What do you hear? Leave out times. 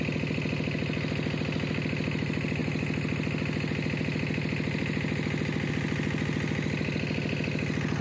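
Single-cylinder diesel engine of a two-wheel walking tractor running steadily while it tows a loaded timber trailer.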